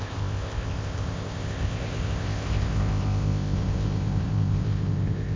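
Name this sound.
car engine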